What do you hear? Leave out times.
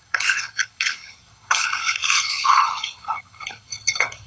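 Steel spoon scraping and clinking against a steel bowl as it stirs and scoops a wet slate-pencil paste.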